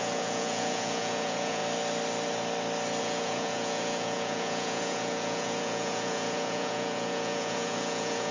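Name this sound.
pressure washer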